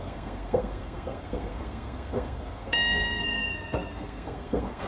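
KONE Stella hydraulic elevator car travelling up, with a steady low rumble from the drive and faint knocks. About two and a half seconds in, a single ding of the arrival chime rings out and fades over about a second and a half, signalling that the car is reaching its floor.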